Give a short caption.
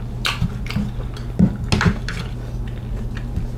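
Metal knife and fork clinking and scraping on a metal serving tray while cutting a waffle: several sharp clinks.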